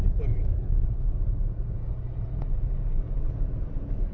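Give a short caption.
Steady low rumble of a car driving on a dirt road, heard from inside the cabin.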